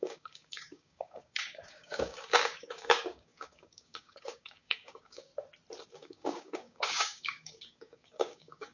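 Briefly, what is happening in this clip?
Close-miked eating sounds: wet, sticky smacking and chewing of pounded yam in slimy okra soup eaten by hand, with bites into goat meat. Irregular short clicks and smacks.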